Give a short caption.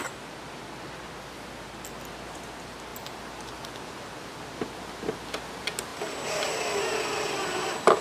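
DeWalt 12-volt cordless drill driving a metal screw through a mounting clip into a plastic enclosure.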